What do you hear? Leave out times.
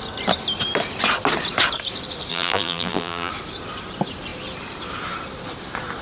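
Small birds chirping and singing in the background throughout.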